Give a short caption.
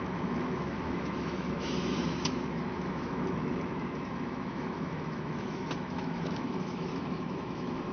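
Steady engine and tyre noise of a car driving at road speed, heard inside its cabin.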